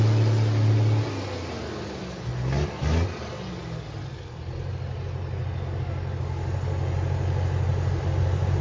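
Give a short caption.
Army truck engine running steadily under load through mud.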